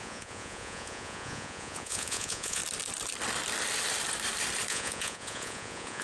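Crushed dry Wai Wai instant noodles pouring from their plastic packet into a glass container: about two seconds in, the packet crinkles and the dry noodle pieces crackle and patter densely for about three seconds.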